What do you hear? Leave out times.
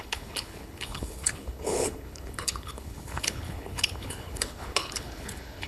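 Someone eating soup: a metal spoon clicks against the bowl, with chewing and mouth sounds.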